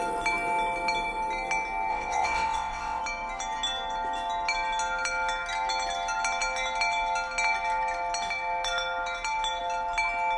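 Wind chimes tinkling: many small metal chimes struck at random, their ringing notes overlapping and lingering as several steady tones.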